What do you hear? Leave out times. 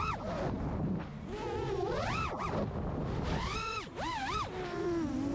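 FPV racing quadcopter's brushless motors and propellers whining, the pitch swooping sharply up and down again and again as the throttle is punched and chopped through flips and dives, over a steady rush of wind.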